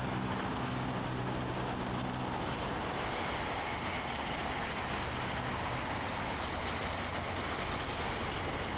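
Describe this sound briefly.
Steady traffic noise from a busy multi-lane expressway: tyres and engines of cars, vans and trucks passing.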